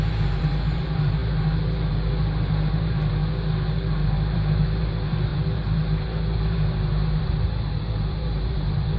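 Kubota M7060 tractor's diesel engine running steadily under load while pulling a tillage implement: a continuous low rumble with a faint steady hum above it.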